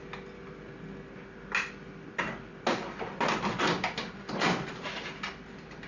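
Xerox WorkCentre fuser unit being pushed into its slot in the copier: a string of sharp plastic-and-metal clicks and knocks over about three seconds as it slides home, the loudest knock near the end as it seats.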